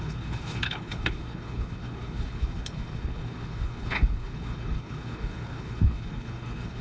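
Light metallic clicks and clinks from a socket on an extension working a valve cover bolt out of a Detroit Diesel 6V92's valve cover, a quick run of clicks about half a second in, then a single click and a knock. A steady low hum runs underneath.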